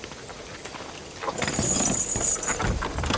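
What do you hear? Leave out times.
Iron shackle chains clinking and rattling, with a few heavy knocks.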